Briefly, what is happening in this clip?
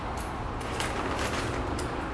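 Folding camp chairs with metal frames being handled and set down on a pickup's bed: a few scattered knocks and rattles.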